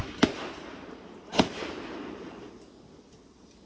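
Aerial fireworks going off: three sharp bangs, two close together right at the start and one about one and a half seconds in, each followed by a rumbling echo that dies away.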